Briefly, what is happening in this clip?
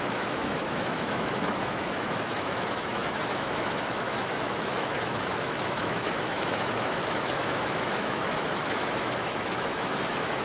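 Steady rain.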